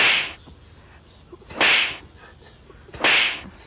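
Three loud swishing, whip-like hits about a second and a half apart, each cutting in suddenly and fading quickly: the blows of a staged play fight.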